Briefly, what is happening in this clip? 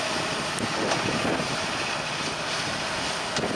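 Heavy diesel machinery running steadily: a Hitachi Zaxis 210 excavator working beside a New Holland T7.245 tractor and slurry spreader, with a steady whine over the engine noise.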